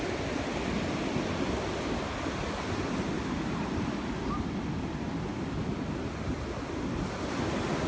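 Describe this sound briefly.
Ocean surf breaking and washing up a sandy beach, its wash swelling and easing with the waves, with wind rumbling on the microphone.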